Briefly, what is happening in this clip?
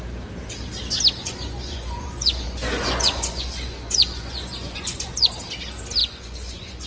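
A small bird calling over and over.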